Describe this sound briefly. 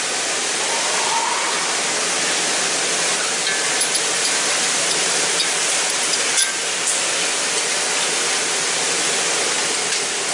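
Steady loud hiss of workshop noise, with a few light metal clicks as a wheel hub bearing is handled on the steering knuckle.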